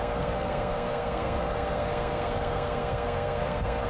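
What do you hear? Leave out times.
Tractor engine running steadily as it pulls a working boom sprayer, a droning hum that grows slightly louder as it comes closer.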